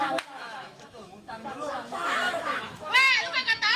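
Speech only: people talking, quieter for the first couple of seconds, then a loud, high-pitched voice breaks in about three seconds in.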